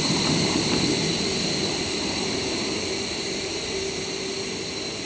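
Compressed air venting from the air-brake system of a standing rail-carrying freight train of chiki flatcars hauled by an EF65 electric locomotive. It is a loud, steady hiss that starts suddenly and slowly dies away.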